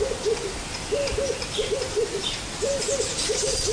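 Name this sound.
bird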